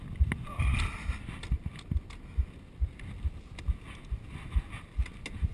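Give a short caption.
Mountain bike rolling along a dirt singletrack: a low rumble of tyres on the trail.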